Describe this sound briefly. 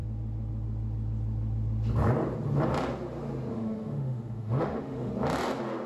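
Dodge Challenger R/T's 5.7-litre HEMI V8 idling steadily.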